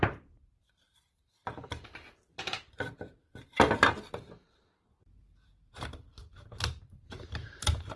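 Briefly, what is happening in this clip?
Tin snips cutting through the hard plastic of a DeWalt Flexvolt battery casing: a series of sharp, separate crunching snips. Later come lighter plastic knocks and rubbing as the cell pack is pushed into the trimmed case.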